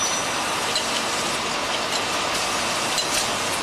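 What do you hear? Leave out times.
Automatic eye-drop bottle filling and capping machine running.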